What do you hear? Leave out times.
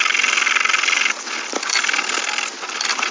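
An abrasive pad scrubbing a lubricated forged aluminium piston crown to strip off carbon deposits.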